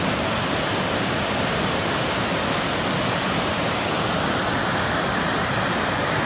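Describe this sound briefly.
Inglis Falls, a waterfall, giving a steady rush of falling water.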